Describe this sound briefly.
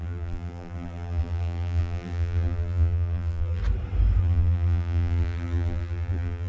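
Low rumble of a Norfolk Southern freight train's diesel locomotives passing over a street grade crossing, mixed with cars driving by on the road.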